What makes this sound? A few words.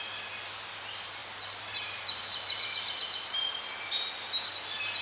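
bird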